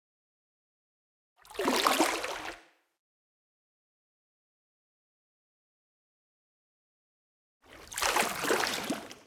Slow Quiet Water Ripples (remix of 338345)
Quiet, slow, gentle ripples of water reminiscent of a very quiet pond or lake. Noise-free.